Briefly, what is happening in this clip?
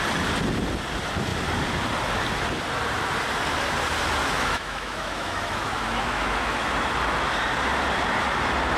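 Street traffic noise from trams and a trolleybus running by on city streets, with cars passing; it is loud and steady.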